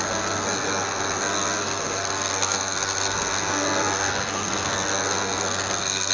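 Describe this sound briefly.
Electric motor and propeller of a Skywalker 1900 FPV plane, heard from its onboard camera.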